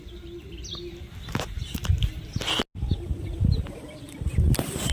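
Feral rock pigeon cooing faintly, a low note in short broken pieces in the first second or so. A sharp click follows, and low muffled thumps come in the second half.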